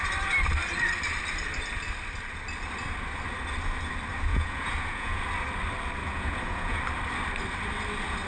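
Steady wind rumble on the microphone of a helmet-mounted camera on a penny-farthing rider moving at speed, with a thump a little under half a second in and another about halfway through.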